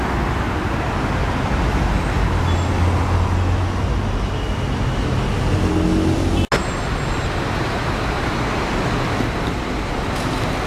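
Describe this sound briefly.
Steady city street traffic: car and bus engines running and passing by.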